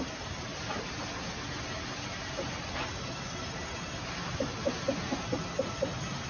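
Sawmill band saw running and ripping through a log, a steady rushing hiss, with a run of short sharp knocks about four and a half to five and a half seconds in.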